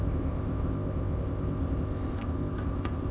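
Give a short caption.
Claas Lexion 670 combine harvester's diesel engine running steadily at idle, a constant low drone with a steady whine over it, and a few faint clicks.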